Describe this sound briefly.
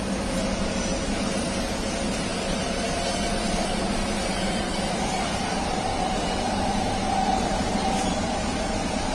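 Doha Metro train running along its track, heard from inside the front car.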